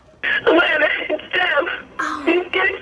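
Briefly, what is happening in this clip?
A voice speaking a recorded phone message played back through an answering machine's speaker, with thin, telephone-like sound.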